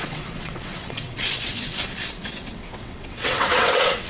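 Gloved hands rustling and scratching in potting soil and primula leaves around a plastic flower pot: a run of short rustles in the middle and a louder brushing rustle near the end.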